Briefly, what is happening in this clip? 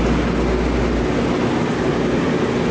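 Water circulating in a seawater aquarium tank: a steady rushing hiss.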